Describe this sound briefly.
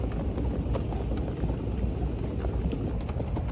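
Wheeled hard-shell suitcase rolling over a tiled floor, with footsteps: a steady low rumble with scattered sharp clicks.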